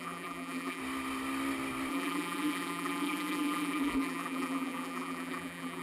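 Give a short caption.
Sport ATV (quad) engine under throttle in sand, its pitch rising and falling with the throttle.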